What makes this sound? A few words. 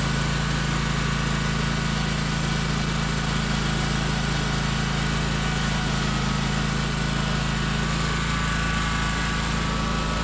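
lawn machine engine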